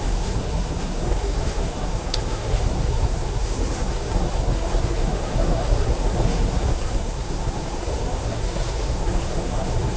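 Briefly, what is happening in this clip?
Steady low rumble of a car driving on an asphalt road, engine and tyre noise heard from inside the cabin.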